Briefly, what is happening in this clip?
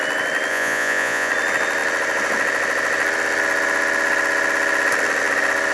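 A MacBook 2,1 whirring steadily as it boots, its fan and drives humming and growing slowly louder.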